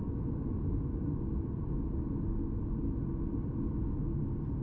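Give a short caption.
Steady rumble and hum inside the cabin of a Boeing 737 MAX 8 on the ground before takeoff.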